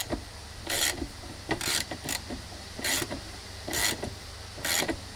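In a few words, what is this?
ratchet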